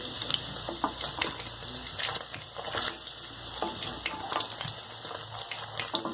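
Paneer cubes frying in hot oil in a kadhai, sizzling steadily with frequent small crackles.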